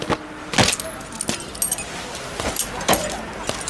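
Keys jingling and sharp clicks as a scooter is handled: one loud click about a second in, then a few lighter clicks, with two more near the end.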